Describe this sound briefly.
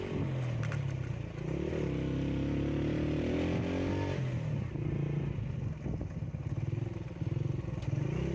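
Vehicle engine running on the move.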